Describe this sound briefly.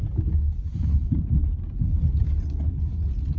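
Car cabin noise while driving: a steady low rumble of engine and tyres. Over it.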